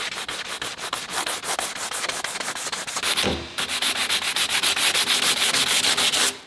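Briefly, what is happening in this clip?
Sandpaper rubbed by hand in quick back-and-forth strokes over a carbon fibre panel, scuffing the bonding surface so the epoxy adhesive can grip.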